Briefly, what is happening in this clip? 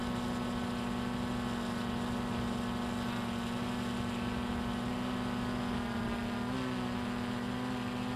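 Drone's propeller motors running in flight.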